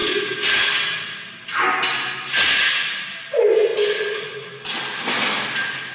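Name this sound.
chains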